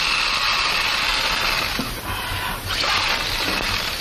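Scratchy strokes of a drawing pencil shading on paper. One long stroke lasts about two seconds, then after a short break a second, shorter stroke follows and fades.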